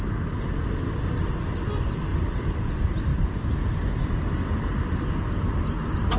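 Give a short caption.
Steady low wind rumble on the microphone across open marsh.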